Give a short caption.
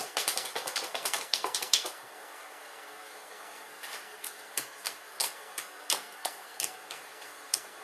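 Cat digging and scratching in the litter of a top-entry litter box.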